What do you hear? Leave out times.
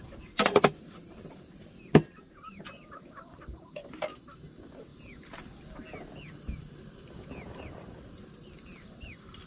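Chickens clucking, with a series of sharp metal clinks from a cooking pot and its lid being handled at a gas stove.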